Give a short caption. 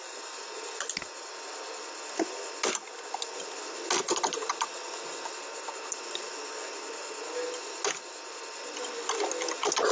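Computer keyboard and mouse clicking in scattered, irregular taps over a steady faint hiss.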